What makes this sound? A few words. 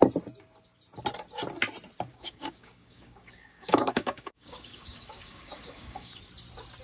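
chicken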